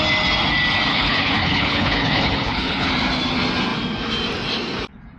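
Airbus A320neo jet passing low on final approach: loud, steady engine noise with a whine that slowly falls in pitch. It cuts off abruptly about four and a half seconds in, leaving a much fainter rumble.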